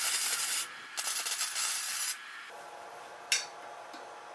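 Wire-feed welder arc crackling as steel tubing is tack-welded, in two bursts of about a second each, then one short burst about three and a half seconds in.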